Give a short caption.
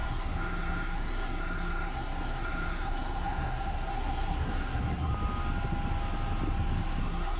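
Caterpillar single-drum roller compactor's diesel engine running steadily as it drives over the coal stockpile base.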